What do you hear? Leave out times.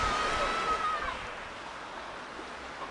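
Small sea waves washing steadily onto a sandy shore.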